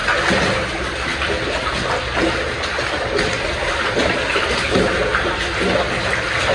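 Water running and trickling steadily, an even rushing noise with faint scattered clicks.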